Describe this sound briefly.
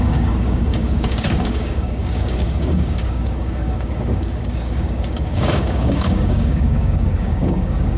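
Chevrolet Camaro Z28 engine idling steadily, heard from inside the cabin as a low rumble.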